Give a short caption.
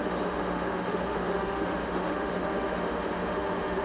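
A steady, unchanging mechanical drone: a hum made of several constant tones, with no breaks or changes.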